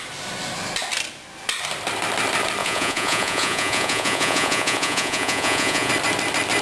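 Computer-controlled industrial pattern sewing machine stitching along a clamped template jig. After a click and a brief lull, it starts running about one and a half seconds in with a rapid, even stitching rhythm.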